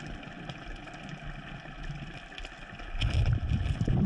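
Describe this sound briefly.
Muffled water noise picked up by a camera underwater: a low gurgling rush that surges loud several times between quieter stretches, with a few faint clicks.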